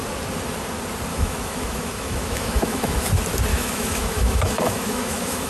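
Honeybees buzzing in numbers around an opened hive being worked, a steady hum. A few knocks and low thumps as comb is pried and lifted, the loudest about four seconds in.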